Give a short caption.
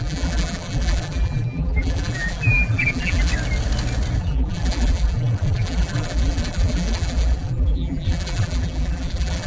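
Birds chirping now and then over a steady low rumble and hiss.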